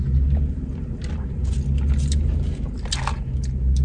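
Low, steady rumble of a car's running engine heard inside the cabin, with a few faint clicks and mouth sounds as an iced coffee drink is tasted.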